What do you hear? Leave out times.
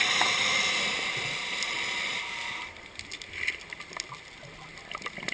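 A scuba diver breathing through a regulator underwater.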